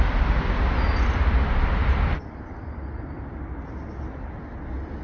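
Outdoor background noise, a steady low rumble with hiss, which cuts off abruptly about halfway through and leaves a much quieter ambience with a few faint, high chirps.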